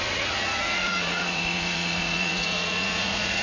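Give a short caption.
Hydrovac excavator running steadily: a low engine and vacuum-blower hum under a constant rushing noise as the vacuum hose sucks soil out of the hole.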